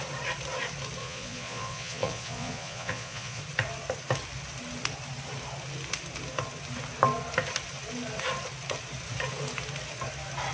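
Wooden spatula stirring and scraping sliced onions and chillies frying in oil in a non-stick wok. The oil sizzles steadily under irregular scrapes and taps of the spatula against the pan, over a low steady hum.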